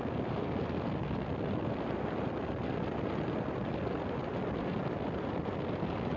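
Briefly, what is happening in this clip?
Wind rushing over the microphone of a camera on a moving vehicle, with road and running noise beneath it: a steady, even rush with no distinct engine note.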